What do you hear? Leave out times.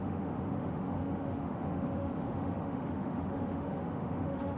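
Steady low background rumble with no speech.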